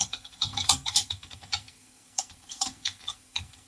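Computer keyboard typing: a quick run of faint keystrokes, thinning to a few scattered presses in the second half.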